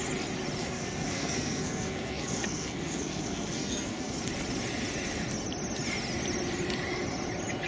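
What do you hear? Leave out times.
Outdoor ambience with a steady background rumble and scattered faint chirps of small birds.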